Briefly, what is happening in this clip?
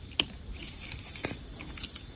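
Eastern Hermann's tortoise biting into a hand-held bok choy leaf.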